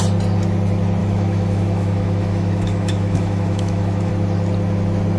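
A steady low electrical hum with a few faint light clicks as a ladle serves khichuri from a steel pot onto a glass plate.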